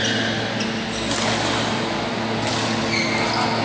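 Badminton rally: rackets striking the shuttlecock a few times and shoes squeaking briefly on the court floor, over a steady hum in a large hall.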